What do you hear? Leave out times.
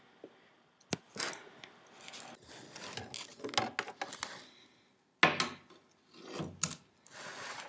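Scattered knocks and scrapes with stretches of rubbing and rustling as things are handled close by.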